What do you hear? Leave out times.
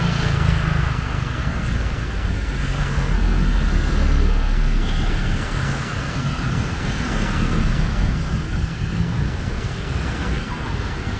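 City road traffic.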